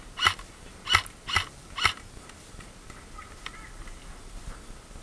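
Airsoft gun fired in single shots: four sharp cracks with a short metallic ring, about half a second apart, within the first two seconds.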